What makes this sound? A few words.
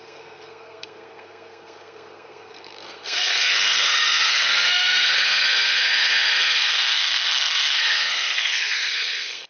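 electric drill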